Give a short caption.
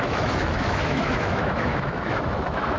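Wind buffeting the microphone: a loud, steady rush of noise, heaviest in the low end.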